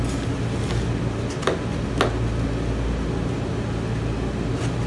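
Steady low mechanical hum of a running appliance, with a few light clicks and taps from hands handling a cardboard microphone box.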